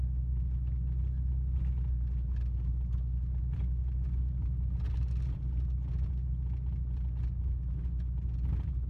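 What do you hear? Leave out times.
Pickup truck driving over rough field ground, heard from inside the cab: a steady low rumble of engine and tyres.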